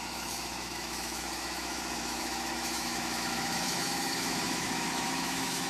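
Massey Ferguson 375's four-cylinder diesel engine running steadily under load, the tractor pulling an 11-tine cultivator through the soil, growing a little louder towards the end.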